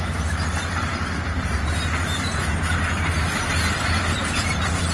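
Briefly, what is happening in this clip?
Crawler bulldozer working: its diesel engine running steadily under a continuous metallic track noise.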